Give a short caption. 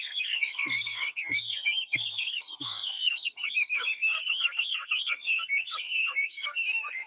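Chinese hwamei singing.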